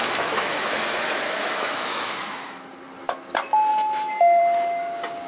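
Steady city street noise gives way to two clicks of the call button on a Panasonic video-intercom door station. Then comes its two-tone doorbell chime: a short higher note, then a lower note held for about a second.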